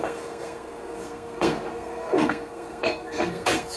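A few light knocks and clinks of kitchen utensils against dishes and cookware, about five short ones starting about one and a half seconds in, over a faint steady hum.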